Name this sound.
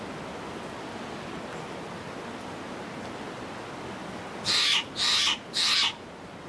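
jay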